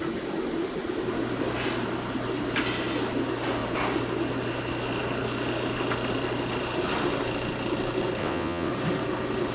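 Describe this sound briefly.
Steady machine drone of commercial kitchen equipment.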